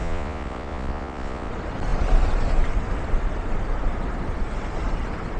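A steady, rumbling wash of outdoor noise, loudest in the low end and rising and falling in loudness, with no clear tone or single event.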